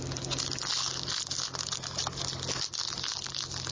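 Foil wrapper of a Bowman Chrome baseball card pack crinkling and tearing as it is ripped open by hand, an irregular run of crackles throughout.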